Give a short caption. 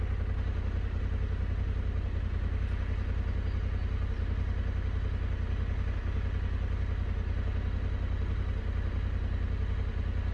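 Adventure motorcycle engine running steadily at low speed on a muddy dirt road.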